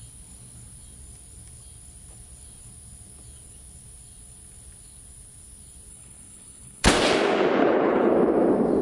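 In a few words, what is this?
gunshot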